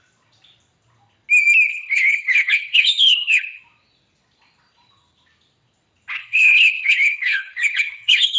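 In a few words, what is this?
magpie-robin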